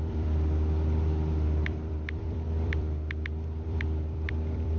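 Steady low engine drone of a vehicle under way, with about seven short high ticks scattered through the middle seconds.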